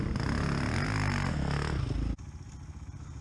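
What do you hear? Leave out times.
Enduro dirt bike engines.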